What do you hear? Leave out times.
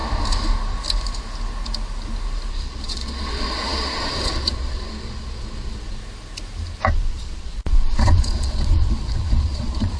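Hand ratchet wrench clicking as it turns a starter motor bolt, with runs of quick ratchet clicks and scattered taps of tools and parts being handled.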